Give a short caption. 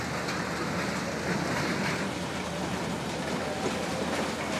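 High-reach demolition excavator crushing a concrete building: a steady crackling, crunching hiss of breaking concrete and falling debris, with many irregular sharp cracks.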